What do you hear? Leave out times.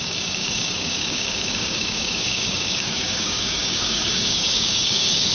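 Steady chorus of insects, a continuous high-pitched buzzing hiss.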